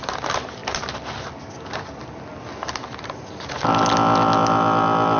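Plastic bag rustling and crinkling faintly as it is handled. About four seconds in, a vacuum sealer's pump starts and runs with a steady hum as it draws the air out of the bag around the steak.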